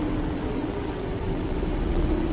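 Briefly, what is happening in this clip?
RATP MF77 metro train running into the station and braking to a stop, with a steady rumble and a whine that falls in pitch as it slows.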